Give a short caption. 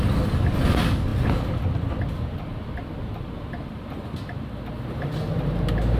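Engine and road noise heard from inside a moving vehicle's cabin, a low rumble that rises and falls as it drives slowly through streets.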